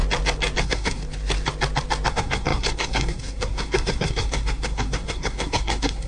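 Felting needle stabbing repeatedly into a small wool piece, shaping the felted dog's head: a fast, even run of soft pokes, about seven a second, with a brief pause about three seconds in.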